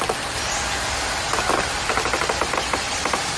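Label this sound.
bulbul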